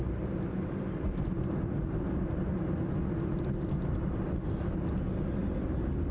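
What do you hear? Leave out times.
Car driving on a city street.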